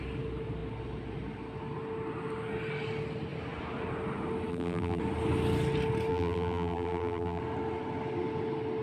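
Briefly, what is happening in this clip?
Heavy American conventional diesel truck approaching slowly up the road, its engine drone carrying a steady whine that grows louder as it nears. A few lighter vehicles pass by with brief swells of sound along the way.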